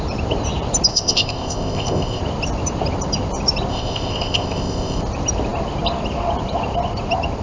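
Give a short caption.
European goldfinches calling, a run of quick high twittering chirps coming thick and fast, over a steady low background rumble.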